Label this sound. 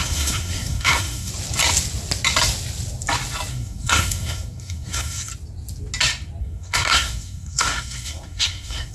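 footsteps on debris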